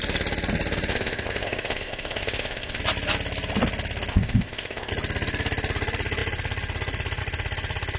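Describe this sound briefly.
Small gasoline engine driving a transfer pump, running steadily with a fast rattling beat.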